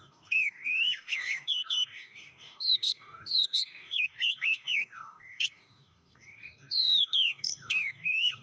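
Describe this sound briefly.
Oriental magpie-robin singing vigorously: quick, varied chirps and whistled notes in rapid phrases with brief pauses, repeated throughout.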